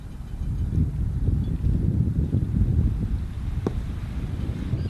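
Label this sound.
wind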